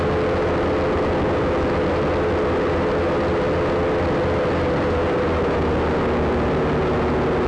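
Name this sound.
quadcopter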